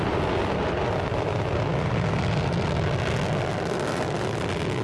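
Rocket engine noise during ascent: a loud, steady rumble with a fine crackle running through it.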